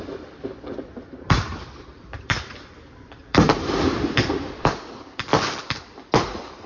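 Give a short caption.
Consumer fireworks going off.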